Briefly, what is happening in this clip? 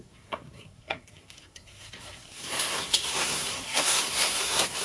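A few faint small clicks.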